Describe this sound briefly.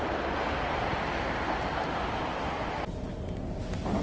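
Steady rushing outdoor noise on an open seafront.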